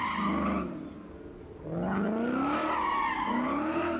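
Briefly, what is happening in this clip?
2017 Ford Mustang coupe driven hard through a slide, engine revving up in two loud bursts with the tyres squealing through each.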